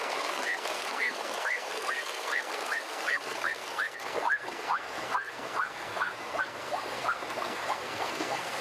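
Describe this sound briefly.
Fast-flowing river water rushing and splashing.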